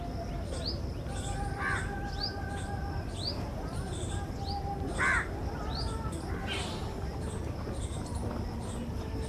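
Several birds calling: many short rising chirps, with a few louder, harsher calls about one and a half, four and a half and six and a half seconds in.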